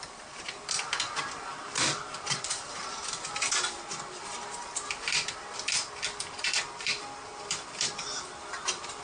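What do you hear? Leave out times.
Irregular sharp clicks, taps and snaps of plastic laptop parts being handled and pressed together while a Lenovo G50-70 laptop is reassembled, some louder than others.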